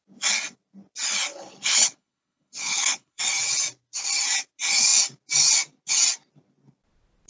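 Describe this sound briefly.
Aerosol spray can of peelable rust-protection coating spraying in about ten short hissing bursts, with a pause before the last one.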